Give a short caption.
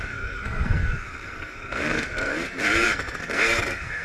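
Kawasaki KX250 dirt bike engine revving up and down over and over as it is ridden.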